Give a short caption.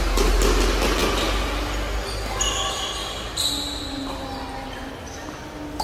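Tennis rally in a large indoor gym.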